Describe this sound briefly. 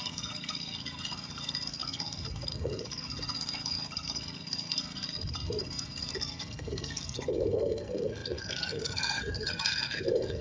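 Water-well drilling rig running steadily.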